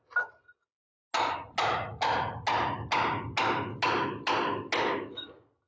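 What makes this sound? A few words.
hammer and chisel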